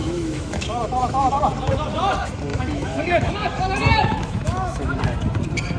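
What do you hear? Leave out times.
Basketball bouncing and being dribbled on an outdoor concrete court, with repeated sharp knocks, under steady shouting and chatter from players and spectators.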